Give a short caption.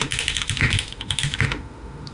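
Fast, steady typing on a top-mounted KFE CE anodised-aluminium mechanical keyboard with a polycarbonate plate, Gateron KS3 black switches, GMK ABS keycaps and the case foam removed: a rapid run of key clacks with a few short pauses.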